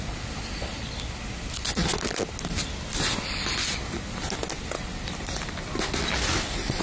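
Close rustling and scratching with many sharp clicks, starting about one and a half seconds in: young kittens scuffling in grass and clambering onto a person's denim trouser leg.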